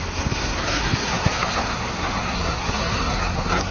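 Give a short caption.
An off-road vehicle's engine running steadily while its tyres churn through muddy water, with water sloshing and splashing.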